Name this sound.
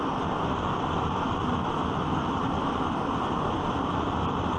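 torch flame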